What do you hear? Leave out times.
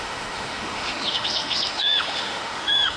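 Small birds chirping and twittering in quick, sweeping notes over a steady background hiss.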